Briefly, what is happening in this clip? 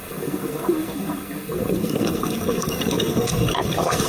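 Scuba diver breathing through a regulator underwater.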